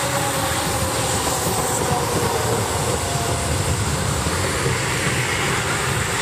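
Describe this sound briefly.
Two Tobu 6050-series electric trains.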